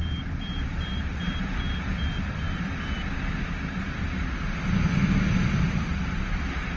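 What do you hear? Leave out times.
Steady wind rush on the microphone in flight.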